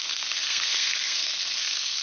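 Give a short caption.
Small whole fish, baby giant trevally, frying in hot oil: a loud, steady sizzle that starts abruptly as they go into the pan.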